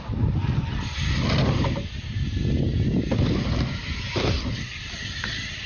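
BMX bike rolling over the ramps with a steady low tyre rumble, broken by several sharp knocks from the bike's take-offs and landings.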